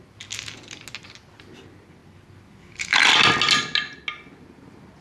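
A set of standard polyhedral dice rolled through a purpleheart wooden dice tower. A few light clicks, then about three seconds in a loud clatter of about a second, with a brief ringing tail, as the dice tumble down the tower and land in its tray.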